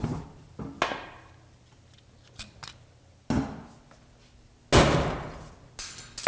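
Big wooden mallet striking a plastic camera lens on a worktable: a series of heavy, unevenly spaced blows, the loudest about five seconds in, with a couple of lighter taps between them. The blows are knocking a stuck inner piece out of the lens.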